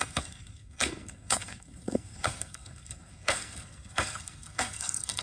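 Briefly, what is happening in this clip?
Work Tuff Gear Puzon Wilderness Bowie 7, a 7-inch SK85 steel bowie knife, chopping into a tree branch while delimbing.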